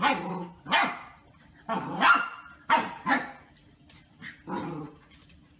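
Golden retriever puppy barking at a watermelon in short separate barks, about seven in the first five seconds.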